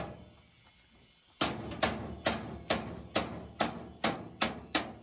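A hammer striking the metal side-compartment door of a truck camper body, each blow ringing on the sheet metal. One blow comes, then a pause of about a second and a half, then a steady run of blows at about two to three a second.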